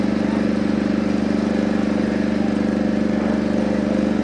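An engine running steadily at idle, a low hum with a fast, even pulse that holds one pitch throughout.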